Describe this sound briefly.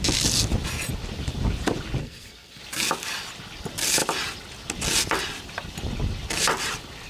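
A series of sharp knocks from handling vegetables and a knife chopping onion on a wooden cutting board.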